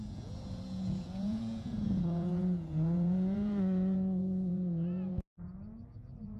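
Rally car's engine revving hard as the car slides through a gravel corner and passes close by, its pitch rising and falling with the throttle and loudest as it goes past. The sound cuts off abruptly about five seconds in, and another engine is then heard.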